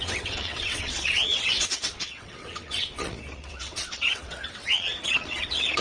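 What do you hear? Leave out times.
Budgerigars chattering with short rising-and-falling squawks and chirps, over a run of sharp clicks and rattles from the wire-mesh cage as a clay breeding pot is pushed against it and hooked on.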